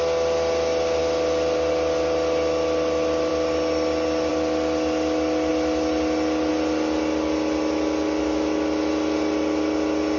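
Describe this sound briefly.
Pump running steadily while pressurising water to hydroform a handpan shell, bulging the steel.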